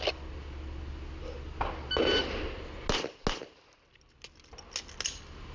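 A shot timer beeps, then a Gen 3 Glock 17 9 mm pistol fires two quick shots about a third of a second apart, followed by a few small clicks of a slide-lock magazine reload and a third shot right at the end.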